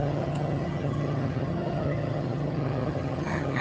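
A steady low hum with a constant background hiss, unchanging throughout.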